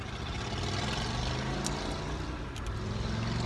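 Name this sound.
vehicle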